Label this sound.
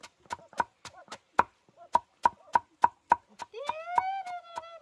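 chopping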